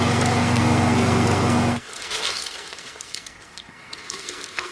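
A loud, steady electric motor hum with a fine buzz, cutting off abruptly about two seconds in. After it come quieter rustling and light plastic clicks as chopped collard and kale leaves are handled into a plastic blender jar.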